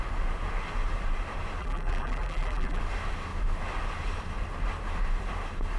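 Wind buffeting the microphone over the rushing, splashing water of a moving boat's churned wake.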